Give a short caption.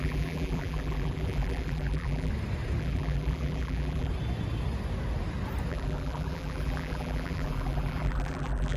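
Steady street traffic noise from passing cars.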